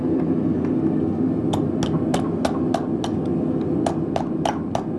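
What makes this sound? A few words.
hammer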